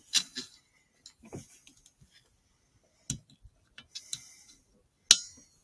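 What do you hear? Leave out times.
Short squeaks on a hand-blown fox whistle used to call in a fox, mixed with irregular close clicks and knocks from handling the rifle and scope.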